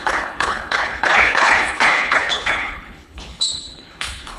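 A steady run of sharp taps, about two and a half a second, echoing in a large hall, that thins out about halfway and gives way to a few scattered clicks and a brief high ping.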